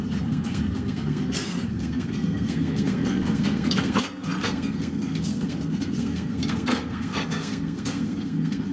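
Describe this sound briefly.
Flywheel-driven mechanical power press running with a steady low hum.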